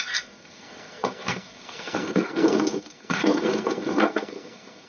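Beaded necklace clicking and rustling as it is handled and arranged on a fabric-covered jewellery display bust: a few sharp clicks early on, then stretches of rustling with clusters of small clicks.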